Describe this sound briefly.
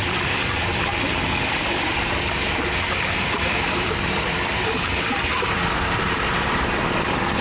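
A boat's engine running steadily as the boat cruises over open water, a constant low hum under a rush of wind and water.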